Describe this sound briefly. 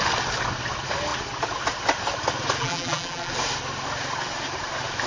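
Water splashing and lapping around a hand held in a shallow pool while a large eel swims up to it, with small clicks, over a steady low hum.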